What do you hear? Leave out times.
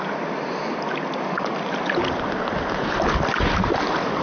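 River water running steadily, with scattered small splashes and knocks of water close by.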